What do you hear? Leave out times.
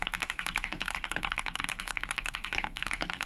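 Fast, continuous typing on custom mechanical keyboards, a dense run of key clacks. They include an Akko MOD007 PC with Ceptify Rooster switches and a KBD67 Lite R2 with Cream Soda switches.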